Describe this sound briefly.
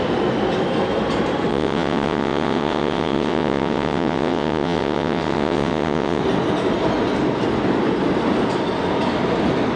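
New York City subway train pulling out of the station close by, a steady loud rumble and clatter of steel wheels on the rails.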